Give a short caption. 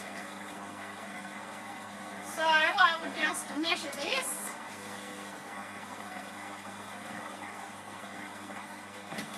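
Electric stand mixer running steadily on low speed, its motor humming as the flat beater turns a bowl of dry bath bomb mix.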